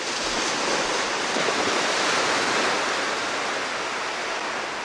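Rushing wash of ocean surf that starts suddenly, swells toward the middle and then slowly dies away.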